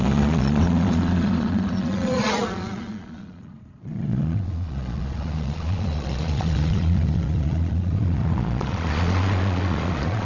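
A Land Rover Defender's engine running as it drives by, its pitch falling and fading away about two to three seconds in, then running steadily again. An insect's buzz is mixed over it.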